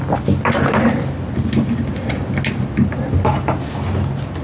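Light, irregular clicks and taps of hands handling cord and small objects on a work surface.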